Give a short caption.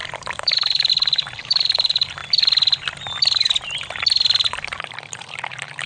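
Female prenjak (prinia) giving long, high-pitched calls held on one pitch.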